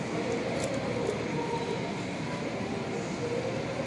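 Steady background din, an even rushing noise with no distinct events, heard while a screen protector is being lined up by hand on a shop counter.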